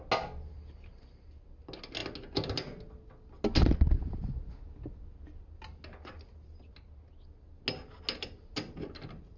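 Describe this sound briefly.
Scattered metal clicks and knocks as the cue shaft is handled and set in the steel jaws of a lathe chuck.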